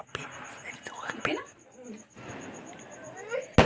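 Low, scattered voices, then a single sharp firecracker bang near the end.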